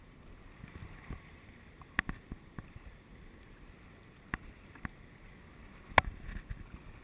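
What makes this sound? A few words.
sailboat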